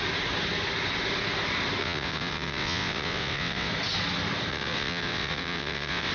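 Steady low mechanical rumble, with a few faint clicks.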